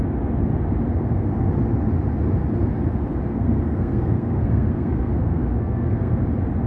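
Steady low road and engine noise heard from inside a car's cabin while it drives along a highway.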